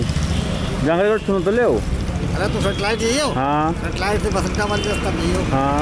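A man talking over the steady low rumble of road traffic, with motorcycles going by.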